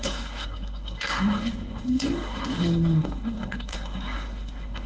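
A metal utensil clinking and scraping against a cooking pot as pork is stirred in it, with several sharp clinks, the loudest about a second in.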